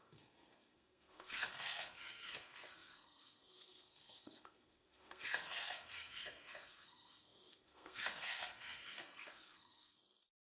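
A dog whining in three bouts. Each bout is a few short, high, falling whimpers running into a longer, slightly rising whine.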